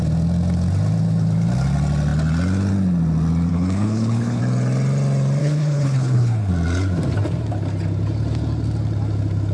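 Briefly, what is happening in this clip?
Jeep Cherokee's engine running under load as it crawls up a muddy slope, mostly at steady revs.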